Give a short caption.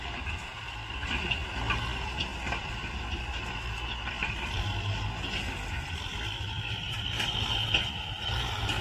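Kubota M6040 tractor's four-cylinder diesel engine running steadily as the tractor works a dry field with a front dozer blade and a rear disc implement.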